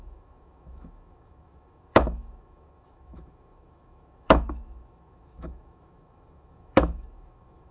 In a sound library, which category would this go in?
Sound effects > Objects / House appliances